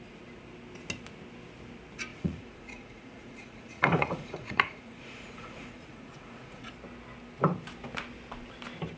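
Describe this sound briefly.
Moving fillister plane cutting a rabbet along a wooden strip.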